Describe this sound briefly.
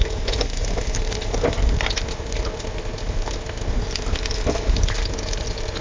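Chicken-and-buckwheat fritter batter sizzling in hot oil in a frying pan.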